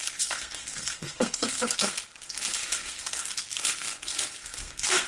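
Trading cards and their plastic wrapping being handled, a run of light crinkling and rustling with one louder, sharper crinkle about five seconds in.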